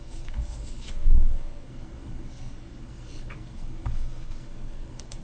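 A few scattered clicks of computer input devices, with a dull low thump about a second in.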